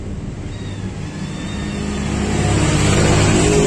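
A motor vehicle's engine passing by, growing louder to a peak about three seconds in and then beginning to fade.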